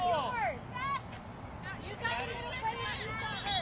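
Raised voices calling and shouting across a soccer field, several overlapping in short bursts, over a steady low rumble.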